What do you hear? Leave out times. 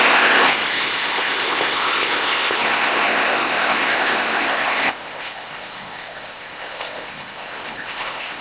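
Steady rain falling, an even hiss with no distinct drops or knocks.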